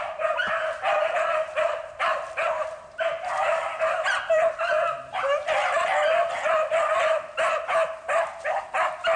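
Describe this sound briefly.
A pack of rabbit hounds baying together in full cry on a rabbit's trail, many voices overlapping.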